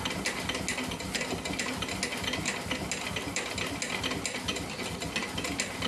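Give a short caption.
A hand-operated bat-rolling machine pressing the barrel of a composite baseball bat between its rollers as the bat is worked back and forth, giving a steady run of quick small clicks and ticks.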